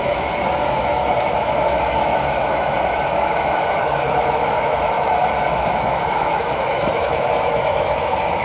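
Sound-fitted model Hymek diesel locomotive running, its DCC sound decoder playing a steady diesel engine sound through the model's small speaker. The volume has been turned down through decoder CV settings because it was too loud.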